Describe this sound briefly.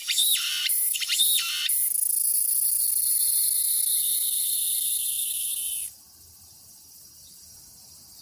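Tsukutsuku-bōshi cicada (Meimuna opalifera) singing at close range.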